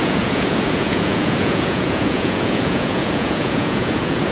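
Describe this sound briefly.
Great Falls of the Androscoggin River.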